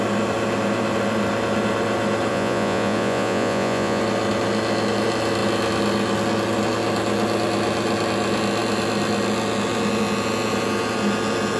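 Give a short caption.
Spindle shaper with a power feeder running steadily, a constant machine hum made of many steady tones.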